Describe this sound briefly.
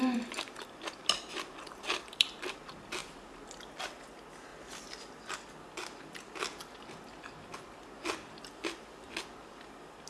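Close-miked chewing and crunching of a mouthful of bean sprout rice, with many small crisp crunches throughout.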